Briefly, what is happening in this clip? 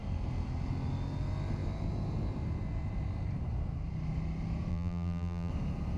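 KTM 790 Duke's parallel-twin engine running at road speed, its note rising and falling with the throttle.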